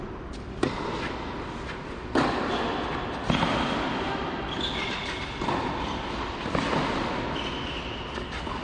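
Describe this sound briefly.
Tennis ball struck by rackets during a rally and a serve on an indoor clay court.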